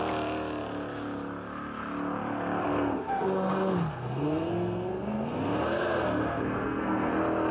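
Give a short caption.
Dodge Challenger R/T's 5.7-litre Hemi V8 revving hard during a burnout, its pitch climbing and dropping over and over as the rear wheels spin.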